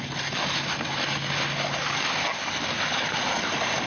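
Crunching and scraping of a manual wheelchair's wheels and front ski runners pushed through slush and icy snow, with irregular louder crunches about every half second to second, likely including footsteps. A low hum runs under the first half.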